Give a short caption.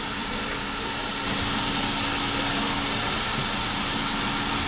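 Steam locomotive standing with a steady hiss of steam over a low, even hum.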